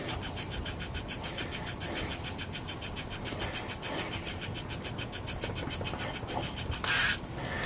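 3D pen's filament feed motor running at a low speed setting while extruding plastic, giving a rapid, even ticking with a thin high whine, about seven ticks a second. The ticking stops about six and a half seconds in, followed by a short burst of noise.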